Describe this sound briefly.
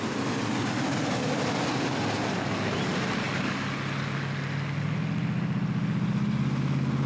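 Floodwater rushing: a swollen, muddy creek and overflowing culvert give a steady, loud rush, with wind buffeting the microphone.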